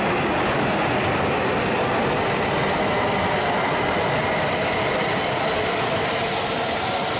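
Akita Shinkansen E6 series Komachi cars, coupled behind an E5 series Hayabusa, rolling past at close range as the train pulls out of the station: a steady, loud rushing noise of the moving train, with a faint steady whine in it from about two and a half seconds in.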